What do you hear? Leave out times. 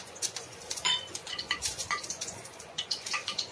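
Cooking oil in a hot kadai crackling and popping just after being poured in.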